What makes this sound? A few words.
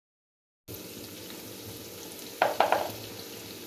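frying food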